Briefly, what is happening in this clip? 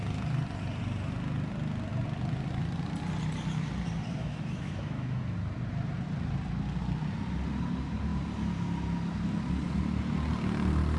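A go-kart lapping a track, its motor whine rising and falling in pitch as it speeds up and slows for the corners, over a steady low rumble.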